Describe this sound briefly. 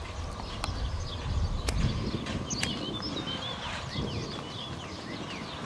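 Trenitalia Pop electric train rolling slowly into the station, with a low rumble and scattered sharp clicks of wheels over rail joints and points.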